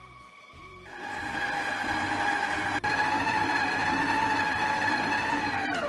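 Electric stand mixer's motor whining as its flat beater creams butter and sugar in a steel bowl. It gets much louder about a second in, then, after a click near the end, the whine falls in pitch as the motor is switched off and spins down.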